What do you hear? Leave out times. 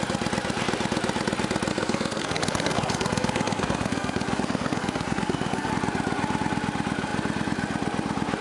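Victory Cory Ness Jackpot motorcycle's V-twin engine idling steadily.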